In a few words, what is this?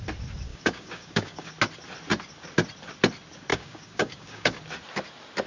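digging tool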